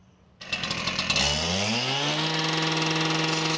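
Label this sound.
cut-off saw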